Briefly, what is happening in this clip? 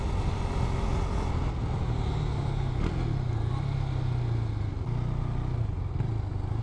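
Husqvarna Svartpilen 401's single-cylinder four-stroke engine running steadily on the road, with wind noise over the microphone.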